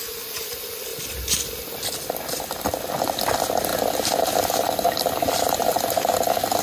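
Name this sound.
pouring water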